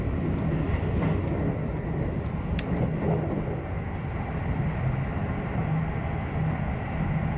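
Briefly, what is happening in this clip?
Keisei Skyliner express train running, heard from inside the passenger cabin: a steady rumble and hum with a faint whine and a few light clicks.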